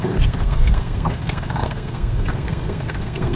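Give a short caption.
Hands working wet mud on a clay stove.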